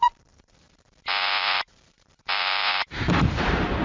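Ballistic missile launch: a short sharp beep and two half-second buzzes of the launch alarm, then the rocket engine ignites about three seconds in, its noisy rush with sharp cracks building as the missile leaves the pad.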